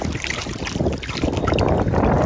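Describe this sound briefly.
Wind buffeting the microphone in uneven gusts, over water slapping and splashing as a crowd of mullet thrashes at the surface of a shallow rock pool.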